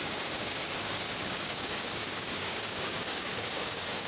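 Muddy floodwater rushing and cascading down a steep creek channel in spate: a loud, steady rush of water.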